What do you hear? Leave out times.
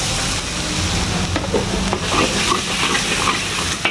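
Oil sizzling steadily in a wok over a gas burner while a metal spatula stirs and scrapes the pan.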